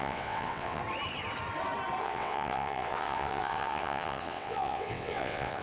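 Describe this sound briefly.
Basketball being dribbled on a gym's hardwood floor amid the steady chatter and calls of spectators.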